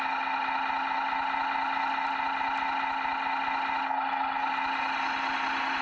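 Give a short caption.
Tamiya 1/14 Mercedes-Benz Actros RC logging truck driving, with a steady diesel-like engine sound.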